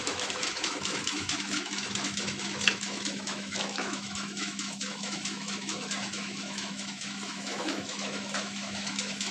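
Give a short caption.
Electric propeller fans running: a steady whir of blades and air with a motor hum.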